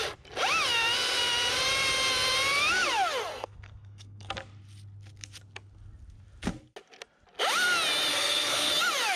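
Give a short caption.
Husqvarna T540iXP battery chainsaw cutting through a pine trunk in about seven bursts of a high electric whine, the pitch sagging as the chain bites into the wood and rising again, with short pauses between cuts.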